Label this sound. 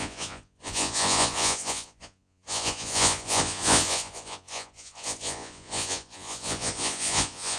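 plastic bag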